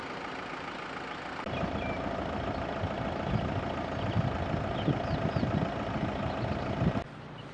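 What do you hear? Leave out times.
A car's tyres swishing and splashing through shallow floodwater over a road.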